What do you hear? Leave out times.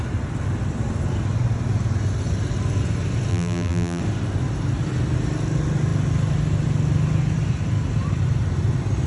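Steady low rumble of background noise, with a couple of faint clicks early on.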